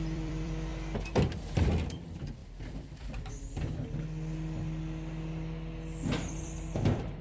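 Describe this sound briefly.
Garbage truck's hydraulic compactor crushing bagged diapers.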